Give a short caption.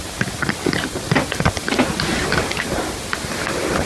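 A dog gnawing a hard chew bone close to the microphone: irregular crunching and clicking bites.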